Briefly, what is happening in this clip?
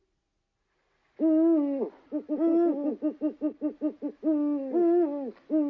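Eurasian eagle-owl calling.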